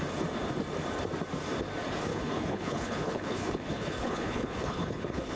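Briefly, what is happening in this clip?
Heritage steam train running along the line, heard from an open carriage window: a steady rumble and rattle of carriage wheels on the track.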